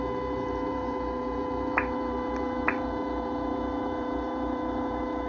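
PrintrBot 3D printer's stepper motors whining at a steady pitch as the print head makes a long straight run, the pitch dipping and sliding near the end as the head changes direction. Two short clicks about one and a half and two and a half seconds in.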